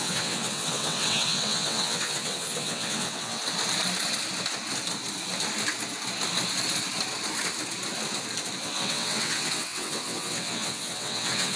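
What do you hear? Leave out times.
Four HO-scale slot cars lapping a plastic oval track at about half throttle: the steady high whine of their small electric motors with the light rattle of the cars running in the slots.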